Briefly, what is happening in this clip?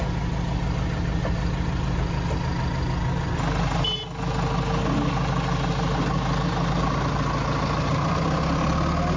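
JCB backhoe loader's diesel engine running, its speed rising and dropping back several times as the machine works.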